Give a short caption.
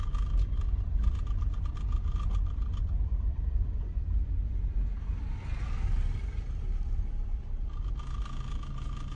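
Road noise heard inside a moving car: a steady low engine and tyre rumble.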